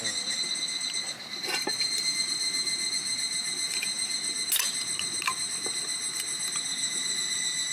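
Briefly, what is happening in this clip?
Steady high-pitched insect chorus droning without a break, growing louder and softer at a few points.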